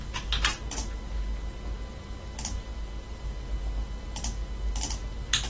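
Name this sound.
computer keyboard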